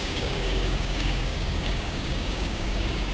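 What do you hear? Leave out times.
Outdoor ambience of a pedestrian shopping street: a steady low rumble and hiss with faint, distant voices of passers-by.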